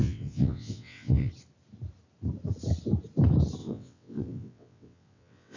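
Chalkboard being wiped with a cloth duster: irregular rubbing strokes with soft low thumps against the board, the strongest a little under one and a half seconds in and near three and a half seconds in.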